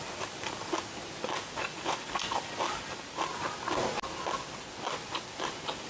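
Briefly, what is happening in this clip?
Close-miked chewing and crunching of food.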